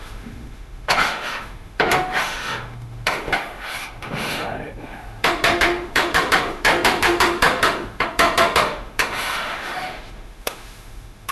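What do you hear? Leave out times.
Two metal spatulas scraping and chopping scrambled eggs and chorizo on the steel cooktop of a Blackstone griddle.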